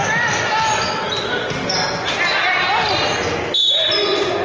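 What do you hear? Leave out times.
A basketball being dribbled on a hardwood gym floor during play, with indistinct voices of players and spectators, all echoing in a large gym.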